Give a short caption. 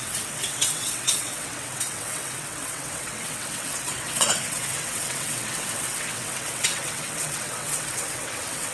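Sliced onions frying in oil in a non-stick pan, giving a steady sizzle.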